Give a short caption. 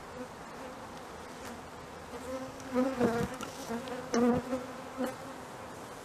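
Honeybees buzzing around an open hive, with single bees flying close past the microphone.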